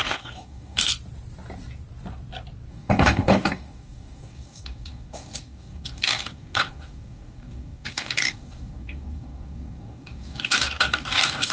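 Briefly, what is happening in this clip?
Cardboard toy box with a plastic window and tray being opened and handled: scattered clicks and rustles with a few longer stretches of tearing and crinkling as a plastic toy train is taken out.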